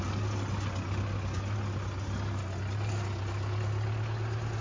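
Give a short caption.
Swaraj 963 tractor's diesel engine running steadily under load while pulling a seed drill, heard from the driver's seat as a steady low hum.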